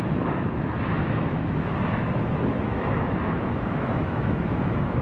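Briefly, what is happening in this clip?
Airbus A330-300's Rolls-Royce Trent 700 turbofans at climb power just after takeoff: a loud, steady jet roar.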